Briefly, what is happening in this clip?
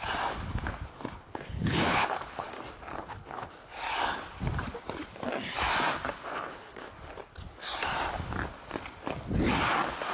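Hockey skate blades scraping the ice in repeated one-foot snowplow stops.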